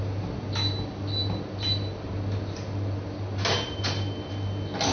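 Touch controls of an electric glass-top hob beeping as the burners are switched on to heat. There are three short high beeps about half a second apart, then a click and a longer steady beep, and a sharp click near the end, over a low hum.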